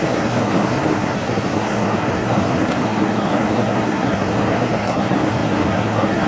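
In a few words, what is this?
surf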